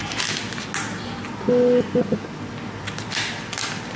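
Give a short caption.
Paper pages and a clear plastic sleeve rustling and crinkling as a photobook is handled and a card in its sleeve is picked up, in irregular short bursts.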